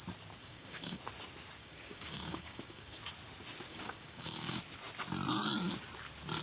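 Boar on a leash grunting several times as it trots along, the loudest grunt about two-thirds of the way through, over a steady high-pitched insect buzz.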